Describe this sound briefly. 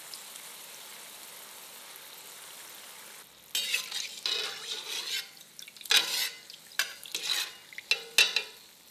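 Cauliflower florets deep-frying in oil in a kadai: a steady sizzle that slowly dies down, with a few sharp scrapes of a perforated steel skimmer against the pan.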